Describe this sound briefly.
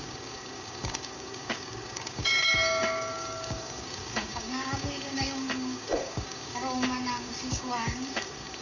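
Onions, garlic and Szechuan peppercorns sizzling in oil in a wok, stirred with a silicone spatula.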